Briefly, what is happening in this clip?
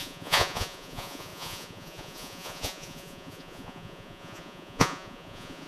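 Plastic shrink wrap being torn and peeled off a steelbook disc case: scattered crinkling and crackling.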